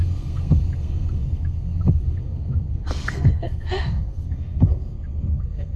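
Steady low rumble of a car being driven, engine and road noise heard from inside the cabin, with a short swish a little past halfway.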